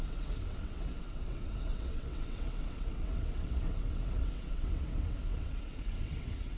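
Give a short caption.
R179 subway train running on the rails, heard from inside the car: a loud, steady rumble.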